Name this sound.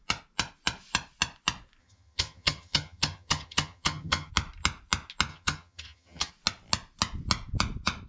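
hammer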